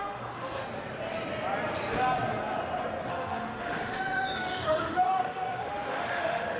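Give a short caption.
Rubber dodgeballs bouncing and smacking on a hardwood gym floor while players shout calls, echoing in a large gym.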